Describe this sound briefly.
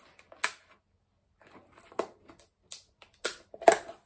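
Small containers and craft tools handled on a tabletop: about half a dozen separate sharp clicks and knocks as things are picked up and set down.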